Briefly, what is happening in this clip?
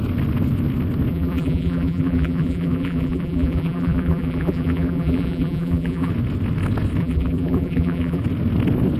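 Wind buffeting the microphone of a bike-mounted camera, mixed with the rumble of bicycle tyres rolling over a gravel path.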